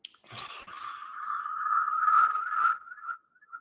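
Loud audio feedback squeal: a steady whistling tone that swells over about two and a half seconds over a hiss, then breaks up into short fading chirps near the end. It comes from a feedback loop as a guest's call audio joins the live stream.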